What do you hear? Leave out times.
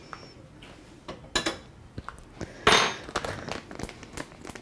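Plastic spice bag crinkling and a metal measuring spoon clicking against the bag and a pot as ground cardamom is spooned in.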